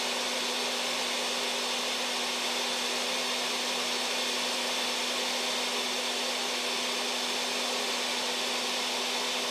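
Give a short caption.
Oster glass-jar countertop blender grinding dried chiles de árbol and garlic in oil into salsa macha.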